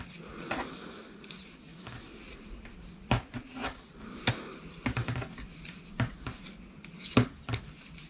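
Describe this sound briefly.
Knitting needles clicking and tapping irregularly as stitches are worked by hand, alternating knit and purl along the row.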